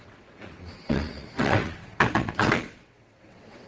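A door in a Vauxhall Movano horsebox conversion being unlatched and swung open: a run of loud clunks and rattles between about one and three seconds in.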